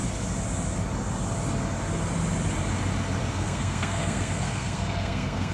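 Engine of a remote-controlled tracked flail mower running steadily while it drives and cuts grass, a low even hum with a high hiss above it that stops about four and a half seconds in.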